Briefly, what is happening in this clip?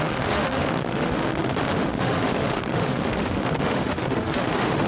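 Heavy wind rush buffeting the microphone through an open car window at highway speed, mixed with road noise, as a latex condom is held out and inflated by the airstream.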